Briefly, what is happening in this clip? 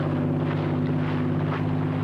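Boat engine running steadily under way as a seine net pays out over the stern.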